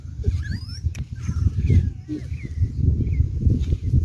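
Irregular rumbling and knocking from a phone's microphone being handled and rubbed as a toddler clambers over the person holding it, with a few faint high chirps over it.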